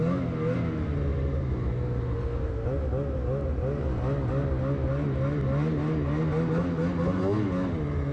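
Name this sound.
snowmobile engine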